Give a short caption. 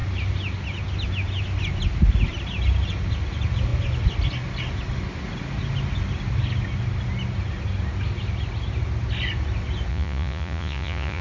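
Backyard chickens clucking and chirping quietly in short, scattered calls, over a low steady rumble.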